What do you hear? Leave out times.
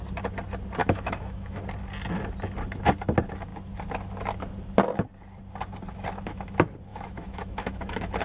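Small toy vehicles clicking and clattering as they are shaken out of a plastic toy tube and knocked down onto a hard tabletop, in many short irregular knocks.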